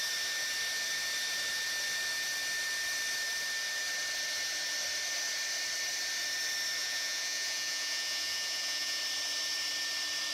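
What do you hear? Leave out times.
CNC router spindle running at speed while its bit engraves particleboard: a steady high-pitched whine over a constant cutting hiss.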